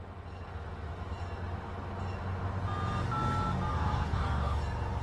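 Diesel locomotive rumbling as it approaches, growing steadily louder, with a quick series of four short high beeps about halfway through.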